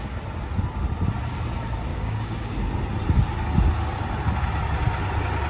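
Diesel engine of a 2002 Blue Bird International 3800 school bus running as the bus approaches, a steady low rumble.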